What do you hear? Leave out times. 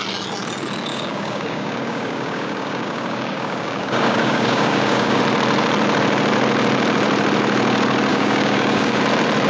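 Cummins diesel engine of a 30 kVA silent generator set running at a steady speed.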